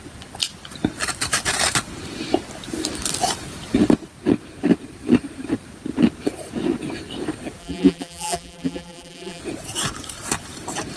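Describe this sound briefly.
A person biting into and chewing chunks of powdery ice.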